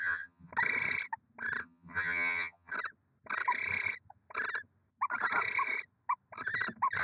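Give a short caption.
Barn owls calling in the nest box. It opens with rapid twittering.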